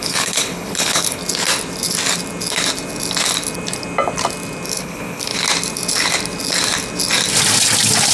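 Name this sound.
pepper grinder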